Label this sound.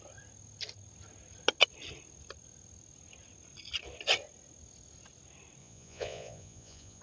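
mud scooping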